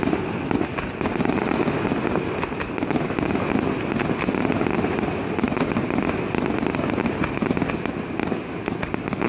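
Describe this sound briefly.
Pirotecnica Pannella aerial firework shells bursting one after another, each bang trailing off in a fizzing, crackling tail.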